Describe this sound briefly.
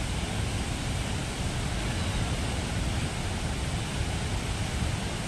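Roar of Niagara's Horseshoe Falls and the churning water below it: a steady, dense rush, heaviest in the low end.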